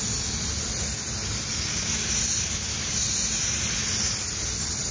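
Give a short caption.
Compressed-air gravity-feed spray gun hissing steadily as it sprays automotive clearcoat onto a car body, with pass-to-pass changes in the hiss.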